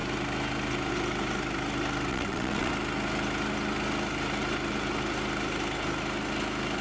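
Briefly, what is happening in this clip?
Portable band sawmill's engine running steadily while its band blade saws lengthwise through a log.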